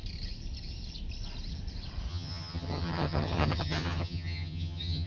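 Outdoor ambience: a steady low wind rumble on the microphone with small birds chirping now and then, and a burst of rustling about three seconds in.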